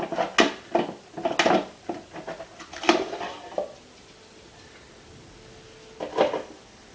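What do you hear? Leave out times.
Chef's knife slicing sausages into rounds on a wooden cutting board: a quick run of sharp knocks as the blade comes down on the board, a pause.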